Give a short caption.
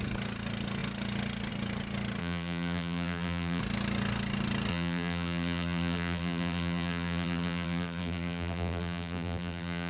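A small wooden boat's motor running steadily under way, with a rushing hiss of water and air over it.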